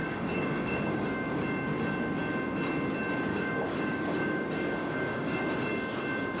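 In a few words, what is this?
freight train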